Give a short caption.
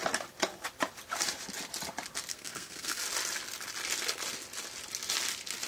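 Hands opening a Funko Mystery Minis blind box and its foil bag: a few separate clicks and taps of handling.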